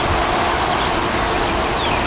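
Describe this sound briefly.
Steady buzzing of many honeybees around an opened hive.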